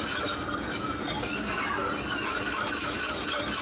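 Sugar syrup for peanut brittle boiling in a stainless steel pan, a steady crackle of small bubbles popping, while a utensil stirs it with a continuous rubbing scrape against the pan. The syrup is being cooked down, thickening and caramelizing toward the stage where it will harden.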